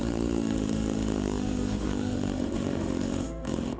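Loud, sustained, buzzing low drone with many steady overtones, an edited-in sting, cutting off suddenly at the end.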